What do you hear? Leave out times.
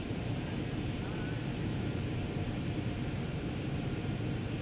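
Automatic tunnel car wash running, heard from inside the car's cabin: a steady, even rush of water spray and scrubbing equipment on the car.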